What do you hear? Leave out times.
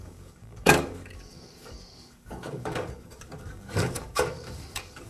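Plastic grill and sheet-metal reflector of a bathroom vent-fan being worked loose and lifted off the fan housing: scattered light clicks and knocks with soft rustling between.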